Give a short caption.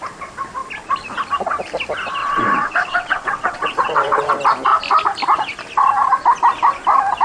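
A flock of chickens clucking while pecking at scattered grain.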